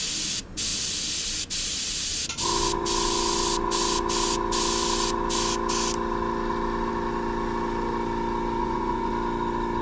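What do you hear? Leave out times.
Airbrush spraying paint with a hiss of air that starts and stops as the trigger is worked.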